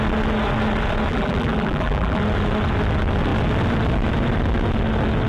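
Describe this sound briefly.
A multirotor drone's electric motors and propellers humming steadily, heard from the camera on the drone itself.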